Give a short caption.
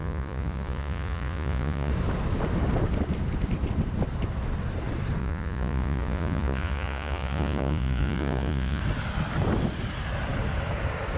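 Loud, steady wind noise buffeting the microphone while riding a Onewheel XR electric board, with a heavy low rumble.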